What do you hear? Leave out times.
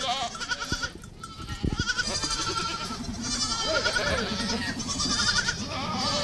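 Several young goat kids bleating, many short quavering calls overlapping, as hungry kids crowd round to be bottle-fed. A few sharp knocks sound among them.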